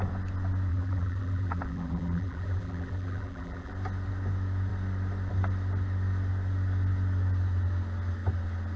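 A fishing boat's outboard motor running at a steady low speed: an even, deep hum.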